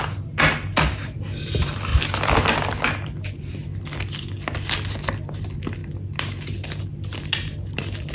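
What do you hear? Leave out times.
Hands handling plastic-packaged stationery: plastic packaging crinkling and rustling, with light clicks of plastic pens being turned over.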